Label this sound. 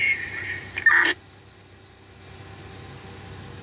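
truck engine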